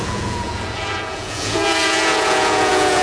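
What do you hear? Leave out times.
Norfolk Southern diesel freight locomotives passing with their multi-chime air horns sounding: two short blasts early on.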